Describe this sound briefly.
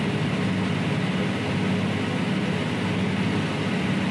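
Steady engine hum aboard a small river car ferry, low and even in pitch.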